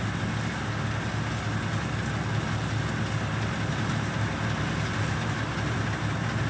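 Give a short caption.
New Holland combine harvester running while harvesting barley: a steady drone of engine and threshing machinery that slowly grows louder.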